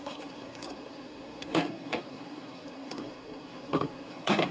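Kitchen containers being handled on a counter: a few sharp knocks and clicks, the loudest cluster near the end, over a faint steady hum.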